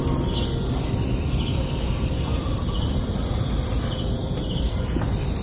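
Countryside ambience: a steady, high-pitched insect drone with a few faint, short bird chirps over an even, low background noise.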